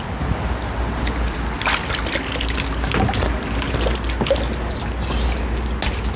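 Wind rumbling steadily on the microphone, with scattered light clicks and taps and two sharper clicks near the end.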